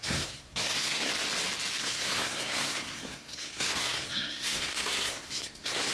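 Plastic packaging rustling and crinkling in uneven bursts as clothes are pulled out of their bags and unwrapped.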